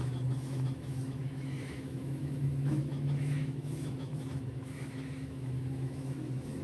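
Flat metal spatula scraping and turning thick semolina halwa in a wok as it is roasted, in repeated strokes about once a second, over a steady low hum.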